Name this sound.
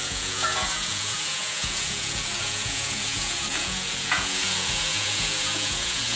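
frying food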